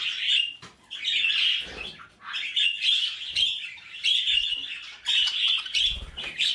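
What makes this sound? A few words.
tap, budgie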